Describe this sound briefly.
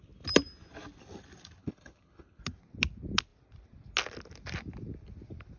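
Axe chopping and splitting firewood on a chopping block.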